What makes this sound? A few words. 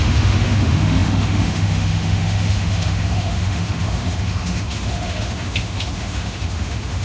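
background noise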